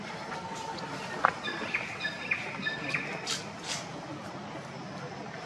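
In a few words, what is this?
animal calls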